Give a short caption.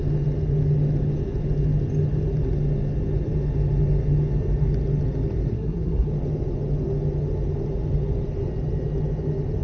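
Steady low rumble of a moving aerial ropeway gondola heard from inside the cabin, with faint high whines held through.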